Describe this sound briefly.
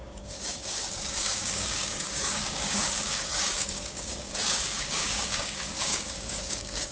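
Ground chicken, tofu and green onions being mixed in a glass bowl.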